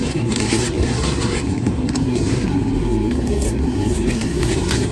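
Steady low rumble of a car idling, heard inside the cabin, with a few faint paper rustles from a fry carton and paper bag being handled.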